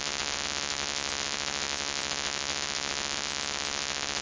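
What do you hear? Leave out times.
Steady electrical buzz with many overtones, unchanging throughout.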